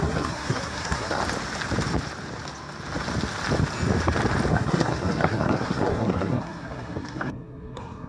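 Vehicle driving on a rough dirt road: wind buffets the microphone and there are irregular low thumps and jolts. Near the end the wind noise drops away, leaving a steady low engine hum inside the car.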